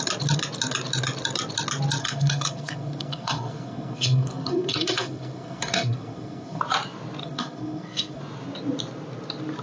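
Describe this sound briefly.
Enamelled copper wire being hand-wound into an angle grinder armature's slots, pulled over the paper slot insulation: a fast, even run of dry ticks and rasps.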